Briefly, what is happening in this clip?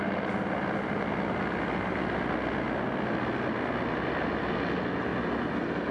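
Two military helicopters flying low overhead, their rotor and engine noise loud and steady.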